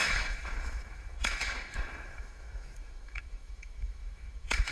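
Three shotgun shots fired at flying ducks, the second about a second after the first and the third about three seconds later, each trailing off in an echo.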